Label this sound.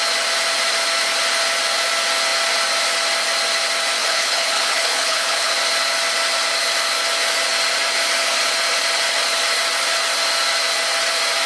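metal lathe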